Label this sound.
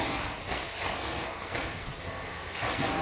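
machinery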